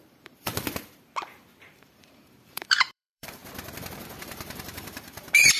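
Conure giving two short, loud, high-pitched screeches, one about three seconds in and one near the end. A rapid rattling burst comes about a second in.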